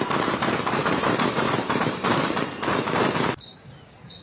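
A string of firecrackers going off in a rapid, dense crackle of sharp pops that cuts off abruptly about three and a half seconds in. Two faint, short high beeps follow.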